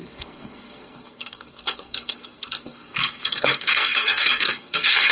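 Thin plastic disposable gloves crinkling and rustling as they are handled and pulled on, after a few scattered light clicks. The crinkling starts about two and a half seconds in and is loudest near the end.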